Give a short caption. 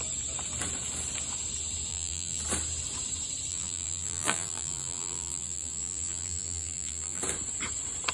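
A steady high-pitched insect drone, with scattered light clicks and rustles as pine needles brush against the phone.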